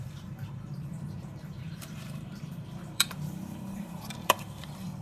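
Ground chironji being tipped and scraped from a steel bowl into a kadhai, with two sharp metal taps of the bowl on the pan, about three seconds in and again about four and a half seconds in, the second the louder, over a steady low hum.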